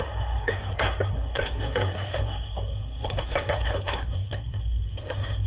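Irregular light clicks and taps of a plastic toy garbage truck being handled and turned around in the hands.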